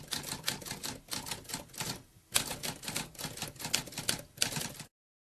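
Typewriter keys typing in a rapid run of sharp clacks. There is a short pause a little over one and a half seconds in, then more typing that stops suddenly about four and a half seconds in.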